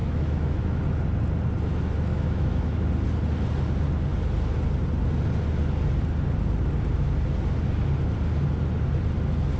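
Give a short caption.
The George Black ferry's engine running under way with a steady low drone, over an even rush of water and wind.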